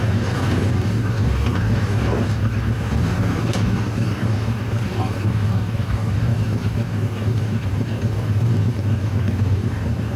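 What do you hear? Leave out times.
Land Rover Defender 90's engine running at low, steady revs as the 4x4 crawls over a rough off-road trial course.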